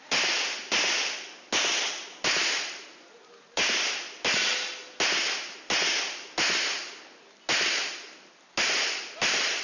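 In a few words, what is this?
handgun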